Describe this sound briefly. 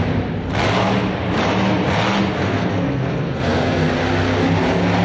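Monster truck engine revving hard in repeated blasts, its pitch rising and falling as the truck is driven around the arena.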